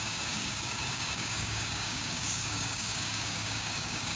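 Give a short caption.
A bus's diesel engine idling steadily.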